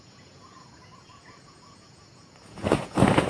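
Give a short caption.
Two red junglefowl cocks fighting, with bursts of wing-flapping: a short flurry early on.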